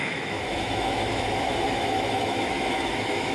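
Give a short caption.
Steady jet engine and rushing airflow noise heard inside a fighter jet cockpit.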